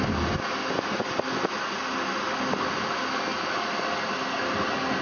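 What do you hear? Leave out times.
Steady airliner cabin noise in flight, heard inside the lavatory: a constant low rumble of engines and airflow with a steady hum.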